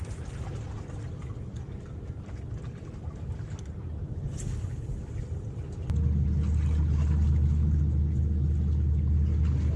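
Wind buffeting the camera's microphone, a steady low rumble that jumps suddenly louder about five and a half seconds in.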